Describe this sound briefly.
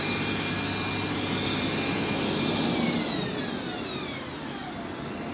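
Double-decker bus running with a steady whine over its engine noise.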